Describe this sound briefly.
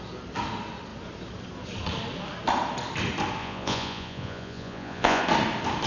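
Racquetball rally: about seven sharp, irregularly spaced hits as the ball is struck by racquets and rebounds off the court walls.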